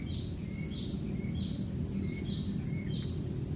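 Outdoor ambience: a steady low rumble with short, high chirping calls repeating about twice a second over it.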